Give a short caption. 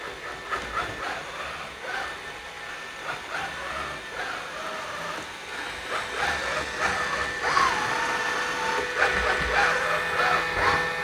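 Diunamai WD-G500 robot vacuum cleaner running: a steady whir from its suction fan with a steady whine, broken by frequent small clicks and knocks as it drives about.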